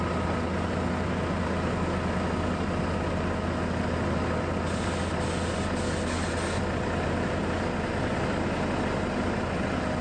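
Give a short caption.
Heavy diesel machinery of an asphalt paving crew running steadily, a constant low engine drone.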